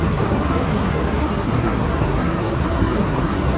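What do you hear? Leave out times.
Fast-running stream rushing steadily, a loud, even noise of running water.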